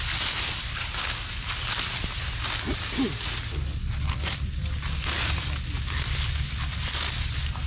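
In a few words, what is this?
wheat stalks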